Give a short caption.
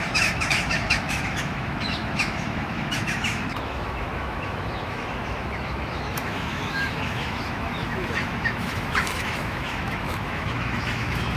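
Outdoor ambience of birds calling, with crow-like caws and short sharp calls scattered throughout, over a steady low background rumble.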